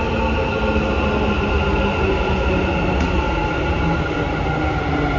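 Dubai Metro train running, a steady electric whine of several tones over a low rumble.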